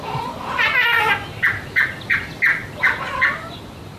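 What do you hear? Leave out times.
Fork-tailed drongo calling in a string of separate calls, mimicking a cat's meow and the warning call of a Cape Robin-chat.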